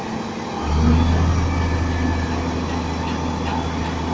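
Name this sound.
crane engine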